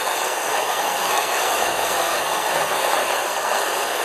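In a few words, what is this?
electric drill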